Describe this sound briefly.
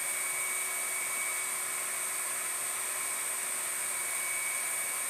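Canister vacuum cleaner's motor running steadily, air rushing from its blower port, with a high steady whine throughout.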